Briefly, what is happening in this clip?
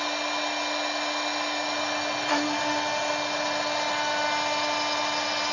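CNC wood-turning lathe running, its router spindle cutting spiral flutes into a turned wooden chair leg: a steady high-pitched whine over the hiss of the bit in the wood.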